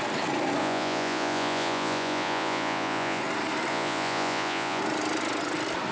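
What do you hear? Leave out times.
Several go-kart engines running together, a steady small-engine buzz as the karts drive around the track.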